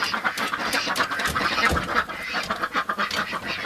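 Ducks quacking in a steady run of short, rapid calls.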